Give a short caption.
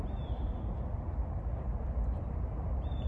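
A bird calling outdoors: about seven short, high chirps scattered in twos and threes, over a steady low background rumble.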